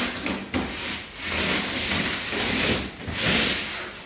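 Hands brushing and smoothing a woven sleeping mat on a wooden bed frame: several rustling swishes of varying length, one of them longer in the middle.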